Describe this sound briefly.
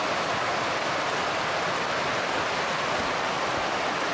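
Middle Fork Snoqualmie River rushing over its rocky bed: a steady, even roar of fast water.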